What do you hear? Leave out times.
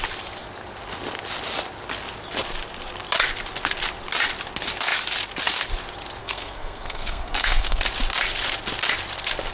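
Dry sunflower stalks and leaves being broken and handled: an irregular series of sharp cracks and snaps with crackling in between.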